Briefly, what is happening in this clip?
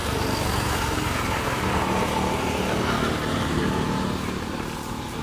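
A motor vehicle passing by.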